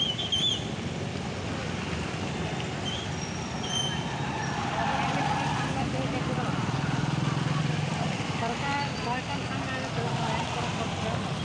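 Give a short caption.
Street traffic: motorcycle and auto-rickshaw engines running past.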